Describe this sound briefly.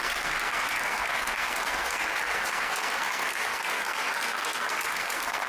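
Audience applauding at a steady, even level.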